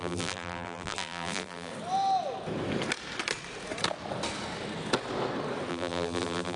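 Skateboard wheels rolling on a smooth skatepark surface, broken by several sharp clacks of the board popping, landing and striking a metal handrail.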